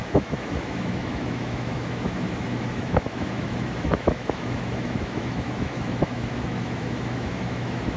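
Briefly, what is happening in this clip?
Saijo Denki air conditioner condenser running with a steady hum and rushing air.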